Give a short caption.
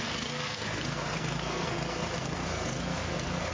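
Small gas-engine garden tiller running as its tines churn soil, the engine note wavering up and down with the load.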